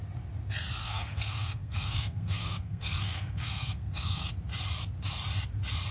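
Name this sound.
spray can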